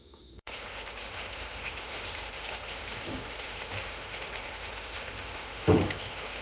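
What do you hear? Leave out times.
Peeled yabby meat simmering in an oily sauce in a frying pan.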